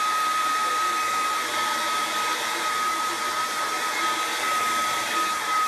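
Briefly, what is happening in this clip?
Hair dryer running steadily: a constant rushing blow with a steady high-pitched whine.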